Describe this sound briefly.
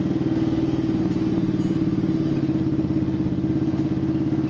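Honda Supra X motorcycle's four-stroke single-cylinder engine running steadily just after starting. It is on its first run after a rebuild with a new piston, connecting rod and crankshaft bearing.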